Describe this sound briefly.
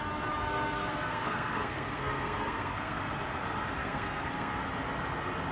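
Pickup truck engine running and its tyres on the road as it passes towing a flatbed trailer: a steady rumble.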